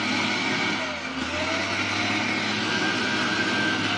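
Diesel engine of a Case wheel loader running steadily under load, a low drone with a steady high whine over it.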